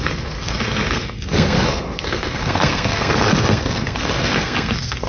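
Hands crushing and squeezing crumbly gym chalk: a soft, continuous crumbling and crunching of powdery lumps, with a couple of louder crunches about three and a half seconds in.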